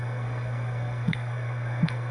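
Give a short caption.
Typing on a smartphone's on-screen keyboard: about two dozen sharp key clicks at an uneven typing pace, over a steady low hum.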